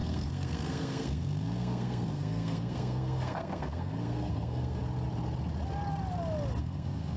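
A compact demolition derby car's engine running and revving up and down several times.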